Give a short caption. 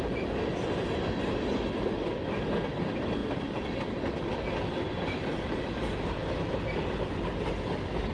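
Freight cars of a manifest train rolling past on steel wheels: a steady, loud rumble and clatter of wheels on the rails.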